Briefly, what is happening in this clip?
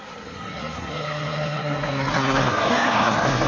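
A rally car's engine approaching hard and growing steadily louder, with loud tyre noise as the car slides through the bend.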